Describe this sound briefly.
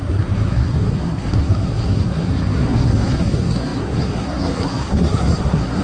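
Strong dust-storm wind buffeting the microphone: a steady, fluttering low rumble.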